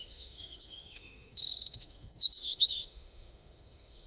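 Birds chirping and singing: many quick overlapping chirps and trills, busiest in the middle and dying down near the end.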